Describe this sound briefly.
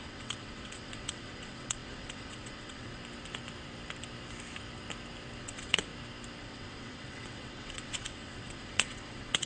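Wood fire burning in a teepee stack in a firepit, crackling with irregular sharp snaps and pops, a few much louder pops scattered through, over a steady faint background hum.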